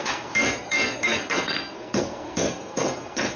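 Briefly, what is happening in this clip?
Hand hammer striking red-hot file steel on an anvil to forge it into a blade.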